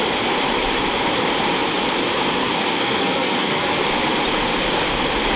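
The North Fork of the Stanislaus River running over a shallow, rocky riffle: a steady, even rush of water.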